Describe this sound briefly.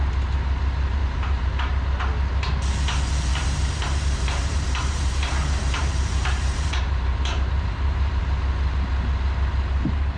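A heavy diesel engine idling steadily.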